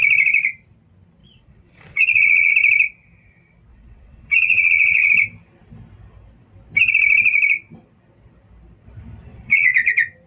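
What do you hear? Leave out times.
Yellow-vented bulbul (trucukan) singing.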